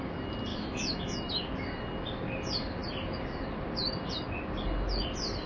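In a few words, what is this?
white-eye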